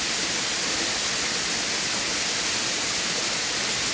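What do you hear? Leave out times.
Steady rush of flowing stream water, an even hiss.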